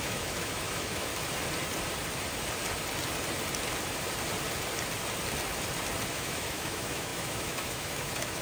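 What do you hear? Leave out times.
Heavy rain pouring down in a dense, steady hiss, with scattered drop ticks, heard from a car.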